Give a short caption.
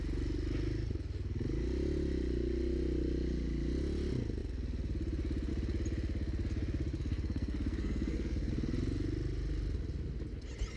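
Husqvarna FE four-stroke single-cylinder dirt bike engine running at low trail speed, the revs rising and falling over and over as the throttle is worked.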